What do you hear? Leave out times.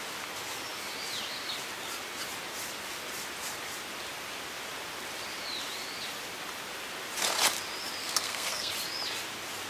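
Small birds chirping, short repeated calls scattered through a quiet outdoor background.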